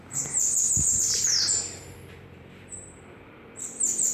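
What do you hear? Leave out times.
Caged bananaquit (sibite) singing again and again.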